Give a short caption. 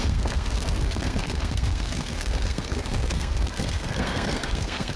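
Gusting wind rumbling on the microphone, with scattered small knocks and ticks throughout.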